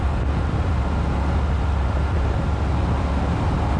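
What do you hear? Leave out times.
Triumph motorcycle engine running at a steady cruise, with heavy wind noise on the rider's microphone.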